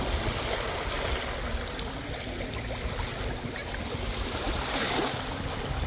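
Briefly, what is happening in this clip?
Small lake waves washing and lapping onto a pebble shore in a steady wash of water noise, with wind rumbling on the microphone.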